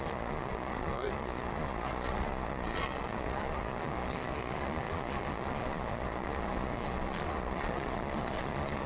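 Steady running noise of a moving passenger train heard from inside the carriage, with a few short clicks.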